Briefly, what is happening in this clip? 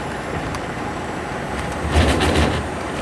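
Steady road noise of a moving vehicle.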